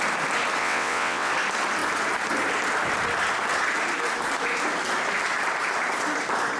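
Audience applauding: loud, steady clapping from many people that keeps up without a break.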